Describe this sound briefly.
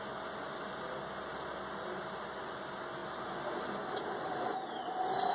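Washer extractor's motor and belt-driven drum running.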